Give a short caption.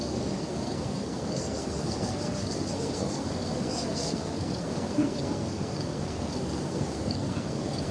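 Outdoor night ambience: a steady low rumble.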